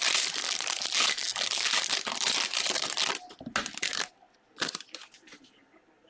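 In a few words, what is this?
foil wrapper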